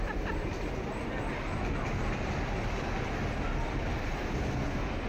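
Bumper car driving across the rink floor: a steady rumble with no collisions.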